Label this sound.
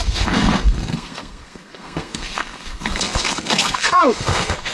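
wind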